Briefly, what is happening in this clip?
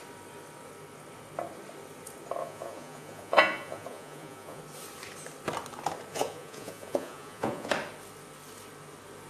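Ceramic baking dish knocking and clattering against a stone countertop as it is handled to dust its buttered inside with flour.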